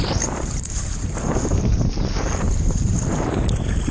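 Sea water splashing and sloshing around a camera held at the surface by a swimmer, coming in uneven surges every second or so over a steady low rumble.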